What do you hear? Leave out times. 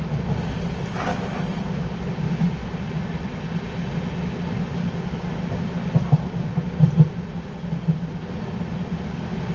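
LHB passenger coaches running along the track: a steady low rumble of wheels on rail, with short sharp clacks now and then as the wheels pass over rail joints.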